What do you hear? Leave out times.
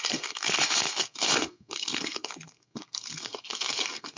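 Clear plastic wrapper crinkling and tearing in the hands.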